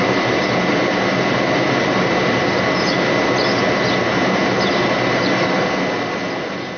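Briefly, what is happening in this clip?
Electric forge blower running steadily with a thin high whine, forcing air through a glowing coal forge fire.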